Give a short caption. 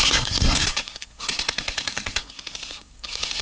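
Airsoft gun firing on full auto.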